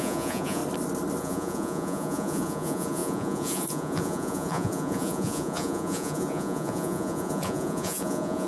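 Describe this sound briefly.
Wet squishing and crumb crackles as cutlets are coated in thick egg batter and pressed into panko breadcrumbs in metal trays.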